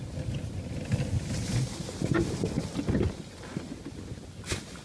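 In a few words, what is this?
footsteps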